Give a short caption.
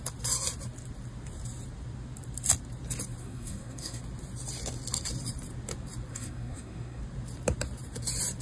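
Small scissors snipping through a thin piece of leather, trimming a cutout: many short, faint snips at irregular intervals.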